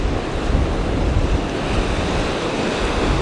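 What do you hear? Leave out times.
Small ocean waves washing in and out over the sand at the waterline.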